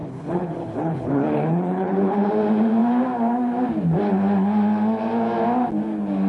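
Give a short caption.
Rally car engine running hard, its pitch repeatedly rising as it revs up and dropping sharply at each gear change or lift.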